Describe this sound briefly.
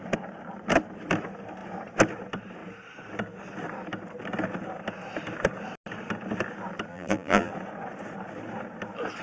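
A drain inspection camera's push rod being pulled back out of a sewer main and wound in: a steady noise broken by many sharp clicks.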